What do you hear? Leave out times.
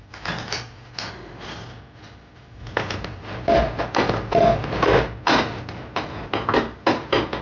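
Dishes being washed by hand in a stainless steel sink: plates, bowls and plastic containers knocking and clattering irregularly as they are handled and scrubbed.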